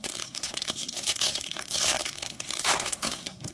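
Trading-card pack wrapper crinkling as it is torn open and the cards are pulled out, a dense crackle of many quick rustles. It is loudest a little past the middle and again at about two and a half seconds in.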